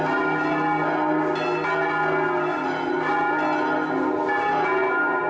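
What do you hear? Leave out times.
Five swinging bronze church bells from a six-bell ring in E-flat (all but the fourth) ringing together in a full Italian-style peal rung 'a slancio', the electrically swung bells striking in steady, overlapping succession.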